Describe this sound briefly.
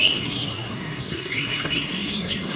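Songbirds chirping and singing in short scattered calls.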